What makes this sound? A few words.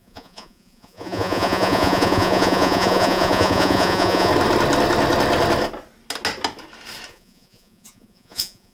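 sewing machine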